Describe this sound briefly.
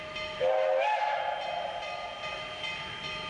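Steam locomotive No. 65, a 1930 Porter 0-6-0, sounds its chime whistle in four blasts.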